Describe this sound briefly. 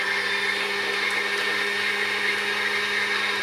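Janome 2032 sewing machine's electric motor running flat out with the pedal floored, spinning the bobbin winder with the needle mechanism disengaged: a loud, steady whine.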